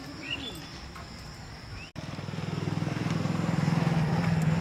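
A few short rising bird chirps, then, about two seconds in, a motor vehicle engine comes in with a steady low hum and grows louder over the next couple of seconds.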